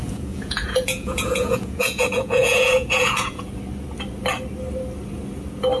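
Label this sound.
puttu steamer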